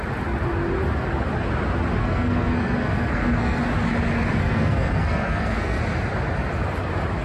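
Traffic noise from a motor vehicle going by, a steady rushing with a faint engine hum that swells a little in the middle and then eases off.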